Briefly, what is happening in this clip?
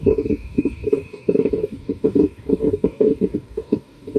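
Passenger train coach running slowly through a curve, with a busy, irregular rattle and clatter from the coach and its wheels on the track.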